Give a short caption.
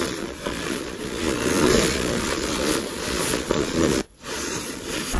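Rustling of a padded coat with a shearling collar being swung on and pulled into place, irregular fabric swishes and soft knocks.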